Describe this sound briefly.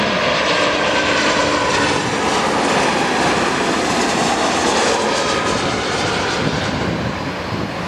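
Twin jet engines of a TAP Express Embraer E-Jet airliner on final approach, a steady loud roar with a whine.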